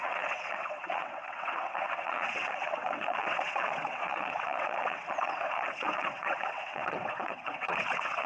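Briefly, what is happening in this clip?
River water splashing and gurgling against a stand-up paddleboard right at a camera mounted at water level, as the board moves through choppy, faster-moving water.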